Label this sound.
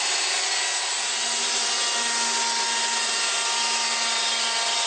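chainsaw sawmill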